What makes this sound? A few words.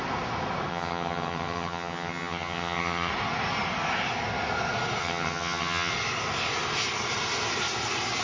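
jet airliner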